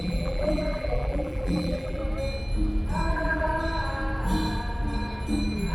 中山區集英里, Taipei City - Sitting intersection
Sitting intersection, Temple chanting voices, Traffic Sound
Sony PCM D50+ Soundman OKM II
Taipei City, Taiwan